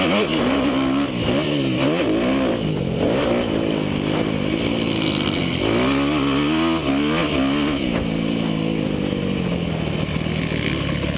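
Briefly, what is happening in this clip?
Yamaha YZ250F single-cylinder four-stroke motocross engine revving hard, close up. Its pitch climbs and drops again and again as the throttle is opened and rolled off and the gears change around the track.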